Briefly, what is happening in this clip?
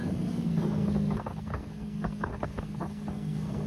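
Motorboat engine running steadily under way.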